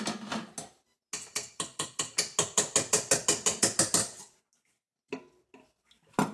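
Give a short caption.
A spatula knocking and scraping against mixing bowls as meringue is scooped and mixed.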